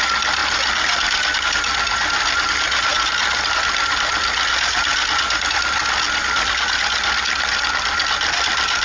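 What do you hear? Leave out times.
Model bucket elevator running: its small electric motor whines steadily under the continuous rattle of the bucket chain and of black granulate being scooped up and spilling from the discharge chute.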